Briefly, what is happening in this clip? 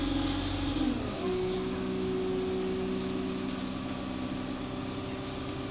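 Interior sound of an Alexander Dennis Enviro200 single-deck bus under way: its Cummins diesel engine and drivetrain running with a steady whine.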